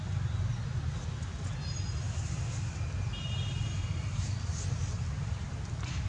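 Steady low rumble of outdoor background noise, with a few faint high chirps here and there and a brief click near the end.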